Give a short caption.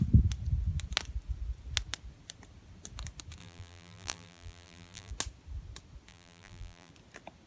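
Small campfire crackling with scattered sharp pops, over an uneven low rumble that swells and fades.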